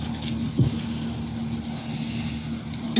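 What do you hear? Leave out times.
Metal tongs turning peppers on a gas grill's grate.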